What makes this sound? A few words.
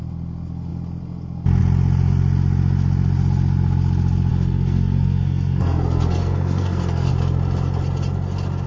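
tractor engine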